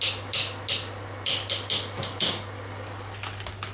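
A run of sharp, ringing clicks, unevenly spaced at about two a second, over the first two and a half seconds. Near the end, quick light computer-keyboard typing starts.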